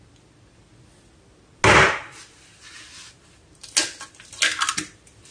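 A hen's egg struck sharply once to crack its shell, then a few small crackles and clicks as the shell is pried apart by hand and the egg drops into a glass jug.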